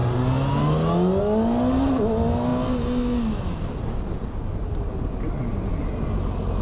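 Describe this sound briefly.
Kawasaki Ninja ZX-6R's inline-four engine accelerating.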